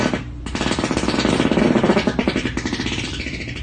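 A man imitating a race car engine with his mouth. A short burst comes first, then a rapidly pulsing vocal buzz that slowly fades toward the end.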